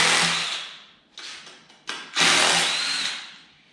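Cordless drill-driver spinning bolts out of a Chevy LS 4.8 V8's top end in short runs: one at the start, a brief one about one and a half seconds in, and another a little past two seconds, each cutting in sharply and tailing off.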